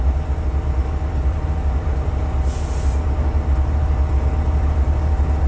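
Cummins diesel engine of a JLG 1255 telehandler idling steadily. A brief hiss comes about two and a half seconds in.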